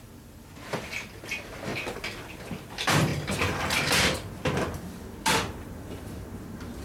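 Rattling and knocking of tool-chest drawers and loose parts as someone searches for a snap ring: small clicks at first, then three sharp knocks, the loudest about four seconds in.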